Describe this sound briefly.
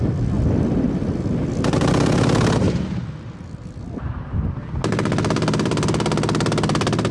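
Avenger's 12.7 mm (.50 calibre) M3P machine gun firing in rapid bursts.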